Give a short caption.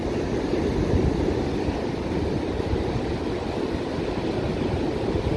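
A motorboat under way: a steady running noise of the engine mixed with water rushing along the hull.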